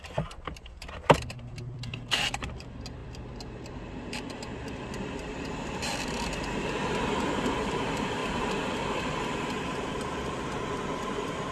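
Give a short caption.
Air fryer with a dial timer: a few clicks and knocks of handling.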